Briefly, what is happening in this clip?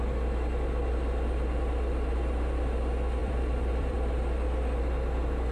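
Diamond DA-20's four-cylinder piston engine and two-blade propeller running steadily in flight, a constant drone.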